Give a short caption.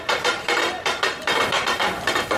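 Metal spatula clacking and scraping on a large flat iron griddle as katakat is worked, with meat and masala sizzling in oil.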